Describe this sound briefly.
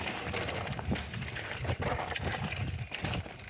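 Santa Cruz Heckler electric mountain bike ridden over a loose, rocky trail: a continuous crunch of tyres on stones with frequent knocks and rattles from the bike. Wind rumbles on the microphone.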